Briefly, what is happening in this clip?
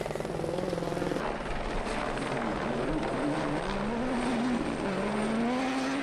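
Rally cars flat out on gravel, one after another: turbocharged engines revving high, dropping and climbing again through gear changes, with loose gravel spraying from the tyres.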